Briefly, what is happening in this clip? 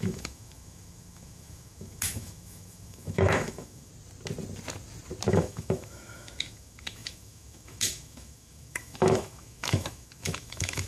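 Small plastic parts and a plastic parts bag being handled while ball bearings are fitted into the nylon gears and gearbox case of a radio-controlled car's transmission: scattered clicks and taps with bursts of bag crinkling.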